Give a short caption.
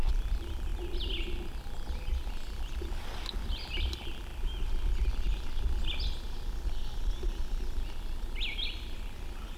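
Turkey calling.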